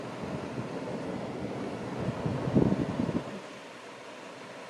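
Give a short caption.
PDQ LaserWash 360 touchless car wash spraying the car, heard from inside the cabin.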